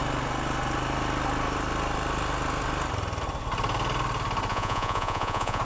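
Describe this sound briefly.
Royal Enfield Himalayan's single-cylinder engine running steadily under way as the bike climbs a hill road, heard from the rider's camera on the bike.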